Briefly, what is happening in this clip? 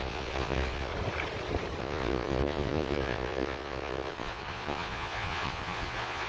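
Wind buffeting the microphone over the hiss and scrape of skis sliding on packed snow.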